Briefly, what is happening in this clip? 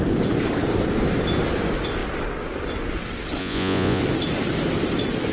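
Waves washing against a rocky shore.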